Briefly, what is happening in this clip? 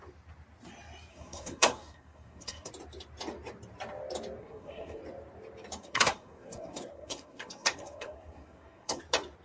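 Scattered, irregular clicks and clinks of hand tools and a bolt on metal as a bolt is fitted and tightened on a riding mower's frame.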